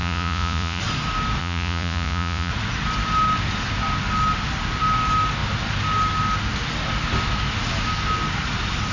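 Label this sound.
reversing alarm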